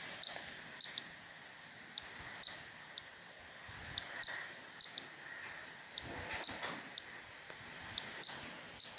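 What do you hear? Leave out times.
Piezo buzzer driven by an Arduino Uno, switched on and off by the sketch, giving short, high-pitched ticks that each ring briefly. They come in a repeating pattern: a single tick.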